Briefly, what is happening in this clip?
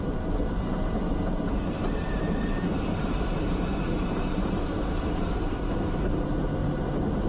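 Steady, loud drone of an E-2 Hawkeye's two T56 turboprop engines and propellers heard from inside the cockpit, with a constant low hum.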